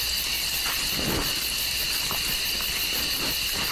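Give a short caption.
Crickets chirping steadily.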